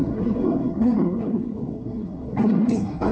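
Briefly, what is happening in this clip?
Passenger elevator.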